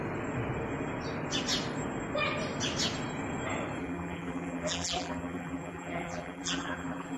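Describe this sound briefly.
House sparrow chirping.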